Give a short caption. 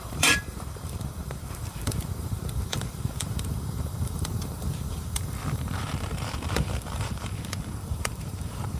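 Wood campfire crackling.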